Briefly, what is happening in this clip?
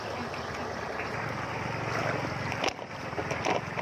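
Steady rush of water.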